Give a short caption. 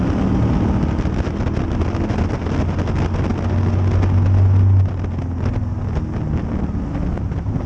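Modified race car's V8 engine at racing speed, heard from the car's roof, with wind buffeting the microphone.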